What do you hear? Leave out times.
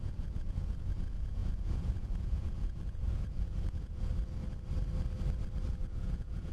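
Skydiving jump plane's engine and propeller heard from inside the cabin: a loud, steady low drone that does not change.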